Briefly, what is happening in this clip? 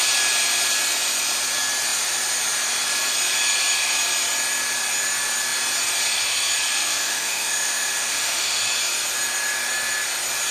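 Corded electric polisher with a foam pad running steadily at one speed, buffing a glaze into clear-coated paint, with a steady motor whine over the rush of the pad on the panel.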